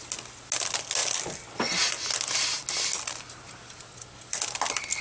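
Irregular sharp clicks and taps, like small hard objects being handled, with rustling and breathy noise between them. There are a few clicks about a second in and a quick cluster near the end.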